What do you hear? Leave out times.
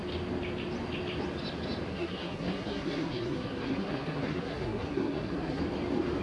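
Freight train rumbling steadily across a concrete viaduct, an electric locomotive hauling heavy-duty wagons with an oversized load.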